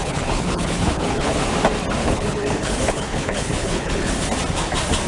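Passenger cars of an excursion train rolling past close by: a steady, loud rumble of steel wheels on rail, broken by repeated clicks as the wheels cross rail joints.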